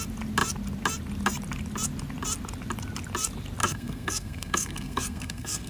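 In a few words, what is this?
cat licking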